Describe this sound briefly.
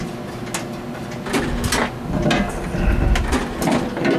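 Metal back cover of an electromechanical traffic signal controller being worked loose and slid out of its cabinet: a run of irregular knocks, clicks and scrapes of metal on metal.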